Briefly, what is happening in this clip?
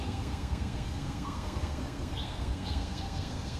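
Outdoor background with a steady low rumble and small birds chirping.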